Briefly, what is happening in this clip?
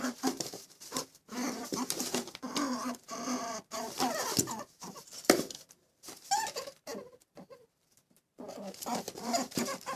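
Rabbits making short repeated calls in quick succession.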